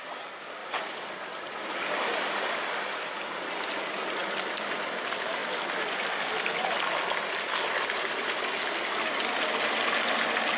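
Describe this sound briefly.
Muddy water sloshing and rushing around the tyres of a Land Rover Discovery 2 as it drives through a water-filled rut, growing louder as the vehicle nears.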